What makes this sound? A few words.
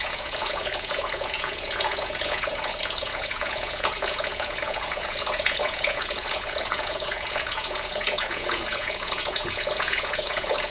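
pouring liquid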